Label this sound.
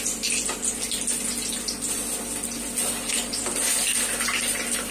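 deep frying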